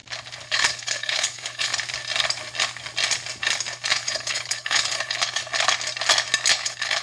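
Spotted babylon sea snails frying in their shells in a hot pan, sizzling and rattling as the pan is tossed, a dense crackling clatter that starts about half a second in and stops just before the end.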